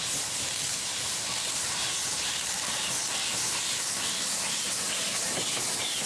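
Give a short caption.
China Railways SY-class 2-8-2 steam locomotive passing close by, with a loud hiss of steam from its open cylinder drain cocks and a rhythmic chuffing.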